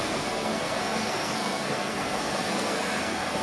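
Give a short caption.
1987 Juaristi TS 1 CNC horizontal machining centre running under power: a steady mechanical whir and hum.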